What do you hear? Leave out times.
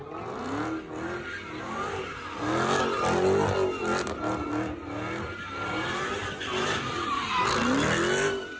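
A car doing donuts: its engine revving up and down over and over while the rear tires squeal and spin.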